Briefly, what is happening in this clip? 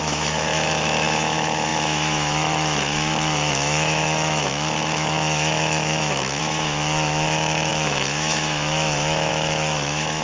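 String trimmer (weed eater) running at high speed while cutting grass and weeds.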